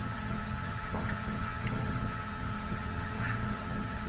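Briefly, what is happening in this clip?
Steady electrical mains hum: a low drone with several fixed overtones that never changes.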